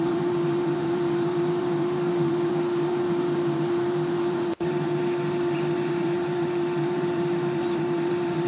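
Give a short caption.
VersaLaser laser cutter running while it engraves and cuts an acrylic panel.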